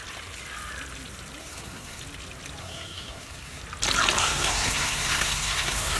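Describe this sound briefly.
Boiled eggs frying in hot oil with turmeric and red chilli powder in a black iron kadai, a crackling sizzle.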